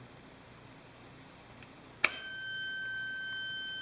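A click about two seconds in as the pulse circuit is switched on, then a steady high-pitched whine with a string of overtones: a homemade joule-thief transistor oscillator driving a bi-toroid transformer, its coils singing at the switching frequency.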